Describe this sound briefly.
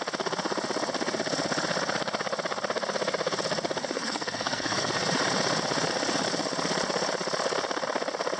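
Helicopter running close by: a loud, steady rush of turbine and rotor noise.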